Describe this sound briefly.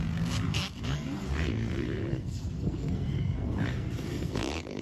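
Motocross dirt bike engines revving hard and easing off as the bikes ride past on the track, their pitch climbing and dropping again and again through gear changes and throttle blips.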